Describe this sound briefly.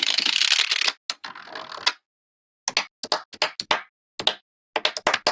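Small neodymium magnetic balls clicking as they are snapped together and pressed into place, in irregular clusters of sharp clicks with short pauses between them.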